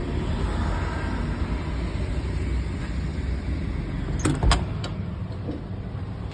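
Low, muffled rumble of a phone's microphone being handled while held close against a surface, with two sharp clicks about four seconds in.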